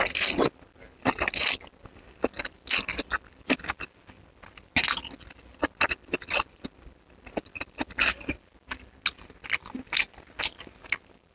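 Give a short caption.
Close-miked mouth sounds of eating chowmein noodles with soya chunks: wet chewing and lip smacks come as many short sharp clicks.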